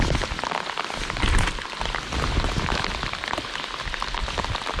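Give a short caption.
Steady rain falling on a pond's surface.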